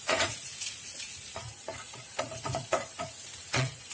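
Chopped onions sizzling lightly in butter in a nonstick frying pan, stirred with a wooden spatula that scrapes and taps the pan in irregular strokes. The onions are at the early sautéing stage, just starting to soften.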